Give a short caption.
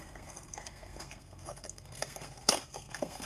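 Handling noise from Beyblade packaging: cardboard, paper and plastic rustling and crinkling in irregular bursts.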